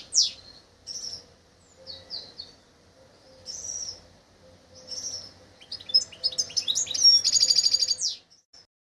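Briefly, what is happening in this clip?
Silver goldfinch × canary mule singing.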